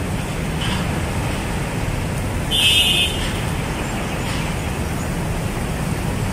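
Steady low outdoor rumble, with a brief high bird chirp about three seconds in.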